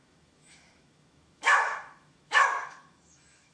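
Rat terrier barking: the tail of one bark at the very start, then two sharp barks about a second apart a little before the middle.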